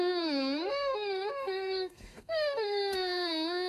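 A high, wordless voice wailing in long drawn-out notes whose pitch slides up and down; it breaks off about two seconds in and starts a new long note half a second later.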